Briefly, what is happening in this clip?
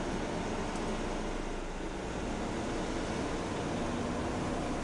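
Semi-truck's diesel engine and drivetrain running as the tractor-trailer pulls away at low speed, heard inside the cab.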